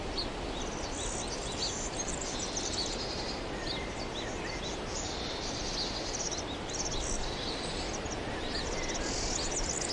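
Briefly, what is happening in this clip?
Nature soundscape: birds chirping and twittering in quick high notes over a steady background hiss.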